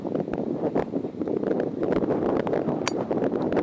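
Wind buffeting the microphone throughout, with a single sharp, ringing click about three seconds in: a golf driver striking a teed ball.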